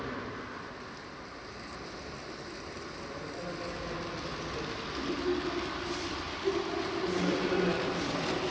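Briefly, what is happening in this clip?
H0-scale model freight train, container wagons behind a GFR LE3400 kW electric locomotive model, rolling along the layout track with a steady running rattle.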